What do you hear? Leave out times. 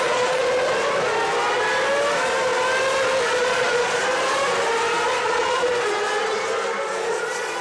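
Several 2010 Formula 1 cars' 2.4-litre V8 engines screaming at high revs, their notes overlapping and sliding up and down as the pack accelerates.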